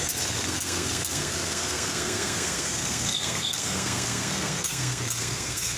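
Martabak telor frying in shallow oil on a wide flat pan, sizzling steadily, with a low hum underneath and two short high clinks about three seconds in.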